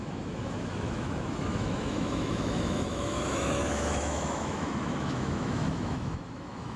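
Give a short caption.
Street traffic with a vehicle passing close by.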